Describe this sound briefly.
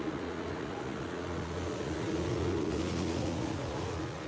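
A pack of Thunder Bomber dirt-track stock cars racing on a dirt oval, engines running hard under throttle.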